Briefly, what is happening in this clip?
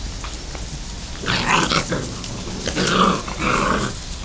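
German shorthaired pointer puppies growling in play.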